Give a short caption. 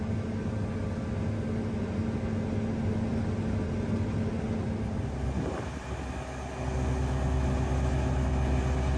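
Diesel engines of a New Holland combine harvester and a John Deere tractor with a grain cart running steadily.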